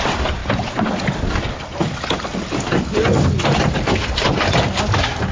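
Small open fishing boat under way while trolling: its motor running, with water splashing against the hull and wind buffeting the microphone.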